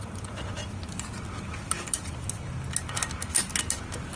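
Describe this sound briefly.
Small metal clicks and clinks of an open-end wrench and throttle cable fittings being worked at a motorcycle carburettor's cable bracket while the cable adjusters are set and tightened.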